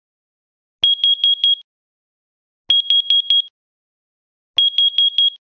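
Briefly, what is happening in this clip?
Code One battery-operated carbon monoxide alarm going off.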